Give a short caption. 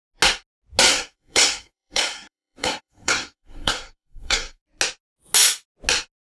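Film clapperboard sticks snapped shut again and again.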